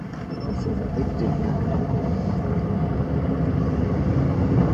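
Vehicle engine idling, a steady low rumble that grows gradually louder.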